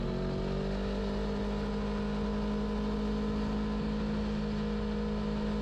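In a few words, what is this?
motorcycle engine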